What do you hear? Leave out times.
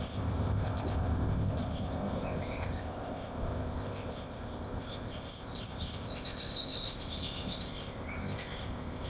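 Birds chirping and singing in short, repeated phrases.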